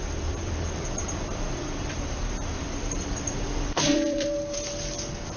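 A .25 calibre air rifle fires a single sharp shot about three and a half seconds in, followed by a short ringing tone. Faint high chirps recur a few times before the shot.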